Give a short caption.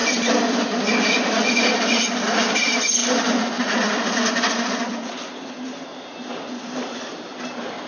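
Electric S-Bahn train running across the station's tracks and points: steady wheel-on-rail noise with a few brief high wheel squeals.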